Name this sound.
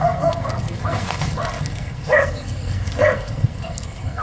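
animal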